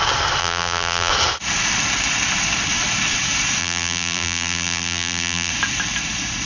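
Chicken pieces and their soy-sauce and vinegar marinade sizzling loudly in a hot cast-iron skillet, just added to the hot oil. The sizzle breaks off for an instant about one and a half seconds in.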